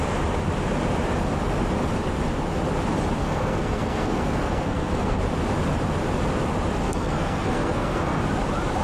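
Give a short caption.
Steady engine and road noise inside a bus cab at highway speed.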